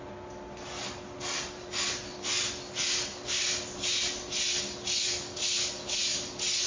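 About twelve short puffs of air from a squeezed hand-held pump, evenly spaced about two a second, starting about half a second in.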